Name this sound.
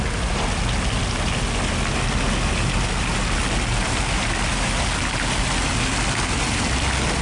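water fountain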